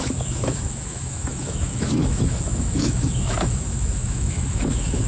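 Scattered clicks and knocks from a folding camp cot's frame as it is pressed down to open it, the loudest about two seconds in, over a steady high-pitched insect drone.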